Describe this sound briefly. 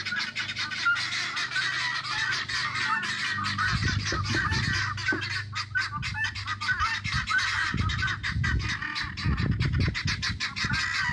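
A flock of guineafowl calling together.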